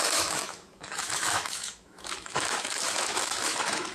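Plastic parcel and poly bags crinkling in the hands as the package is opened and the packets pulled out. The sound comes in bursts, with a brief pause about two seconds in before steady crinkling resumes.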